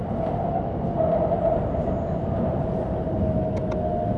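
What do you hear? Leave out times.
Cabin noise inside a Kyushu Shinkansen train running on elevated track.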